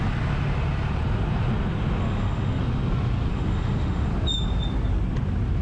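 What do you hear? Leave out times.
Continuous street-traffic noise heard while moving through city traffic: a steady low rumble of engines and tyres.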